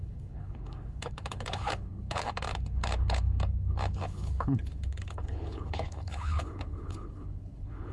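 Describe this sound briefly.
Light metallic clicks and scrapes as a ring spanner and a bleed hose are fitted onto a brake caliper's bleed screw, with a plastic catch bottle handled alongside, ready for bleeding the brake fluid.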